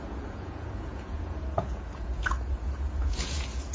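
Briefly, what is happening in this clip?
Close-miked eating sounds: a person chewing with scattered wet clicks and lip smacks.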